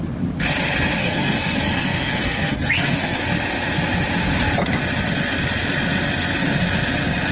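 LEGO WeDo electric motor whirring as it drives a rubber-band pulley and gearbox that close and reopen the birdhouse door. It starts about half a second in and breaks off briefly twice, with a short rising squeak at the first break about two and a half seconds in.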